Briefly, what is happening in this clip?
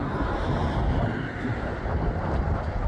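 1990 Ford Ranger pickup driving.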